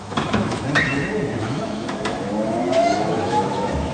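Wheel balancing machine spinning up a tyre and alloy wheel, its whine rising steadily in pitch and then levelling off near the end. A few knocks come first, about half a second and a second in, as the wheel is mounted and the hood is lowered.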